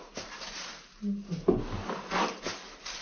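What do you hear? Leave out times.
A 1200 mm speed skim blade drawn across a freshly plastered wall: four scraping strokes.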